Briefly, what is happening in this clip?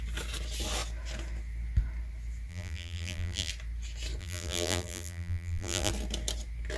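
Photobook pages being turned by hand: scattered soft paper rustles and flicks, a few clustered together, over a faint steady low hum.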